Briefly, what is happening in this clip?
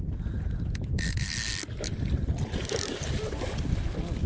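Wind buffeting the microphone on a boat, with water splashing at the side of the hull as a hooked Spanish mackerel is brought alongside.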